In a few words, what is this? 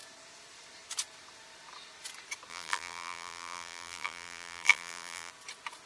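power drill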